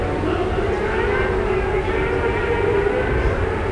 Jacksons Ln, Scarborough, UK - olivers mount road racing 2021 ...
bob smith spring cup ... F2 sidecars practice ... luhd pm-01 mics to zoom h5 ...